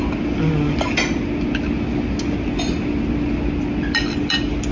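Cutlery clinking against plates and dishes in scattered light clicks, the sharpest pair about four seconds in, over a steady low hum.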